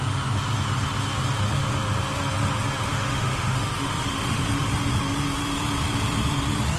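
Worx 40-volt cordless electric chainsaw with an 18-inch Oregon bar cutting through a large fallen log under load: a steady motor whine with the chain ripping through the wood. Near the end the tone shifts and rises as the load on the chain changes.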